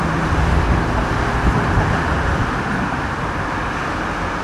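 Steady low outdoor rumble with a faint hum running through it.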